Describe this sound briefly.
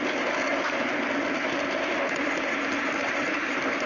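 TT-scale model train running along its track, heard from a camera riding on the train: a steady mechanical whirring of motor and wheels on rail, with a few short sharp clicks along the way.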